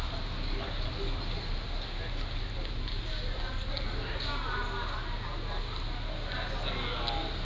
福澳村, Nangan Township - Small Square
In the Small Square, Square in front of the community, Traffic Sound